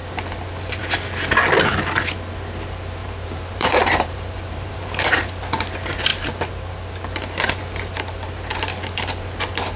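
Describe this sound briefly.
A small spiral-bound paper notebook being handled and leafed through: its pages rustle and flip in short, irregular bursts, with a few sharp clicks and quiet gaps between.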